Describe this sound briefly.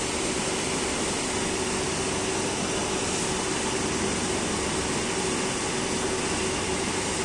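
Madrid Metro series 2000B electric train running along the platform.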